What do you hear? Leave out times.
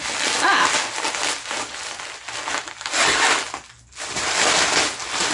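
Plastic bubble wrap crinkling and rustling in irregular bursts as it is pulled and torn open by hand to free a long lightsaber blade, with two brief pauses.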